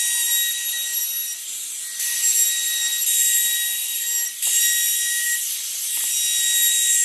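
Compact trim router running at full speed and routing the edge of a wooden board: a steady high whine with cutting noise that swells and dips as the bit moves along the edge.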